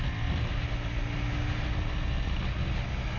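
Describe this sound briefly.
Hyosung race motorcycle's engine running hard at track speed, heard from the rider's chest with heavy wind rush over the microphone.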